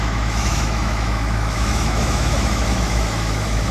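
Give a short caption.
Diesel engines of a JCB backhoe loader and a tractor running steadily.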